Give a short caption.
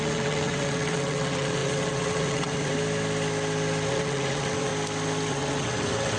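Engine of a Weedoo aquatic weed-clearing boat running steadily at an even, low speed.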